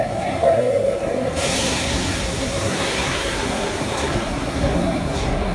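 R46 subway car's two-tone door chime, a higher tone stepping down to a lower one. About a second in, a sudden hiss of air starts and slowly fades, over the train's steady low rumble as it starts to pull out.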